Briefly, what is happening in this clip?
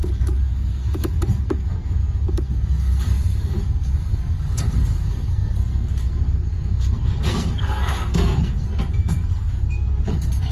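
Steady low rumble heard aboard a boat under way on choppy water, from its engine and the wind.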